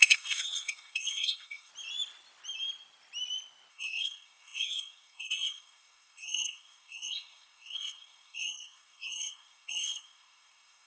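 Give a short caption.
Osprey alarm calling.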